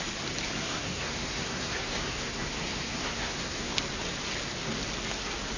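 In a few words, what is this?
rain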